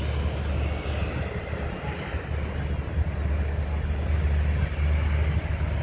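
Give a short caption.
Aircraft engine noise from a plane landing on the runway.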